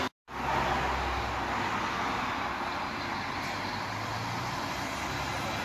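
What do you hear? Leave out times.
Highway traffic: cars, lorries and a coach passing.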